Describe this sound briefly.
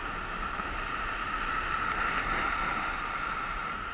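Whitewater rapid rushing around a kayak at water level: a steady, unbroken rush of churning river water.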